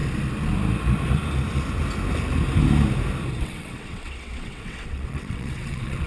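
Water rushing and splashing along the hull of a moving boat, with wind buffeting the microphone.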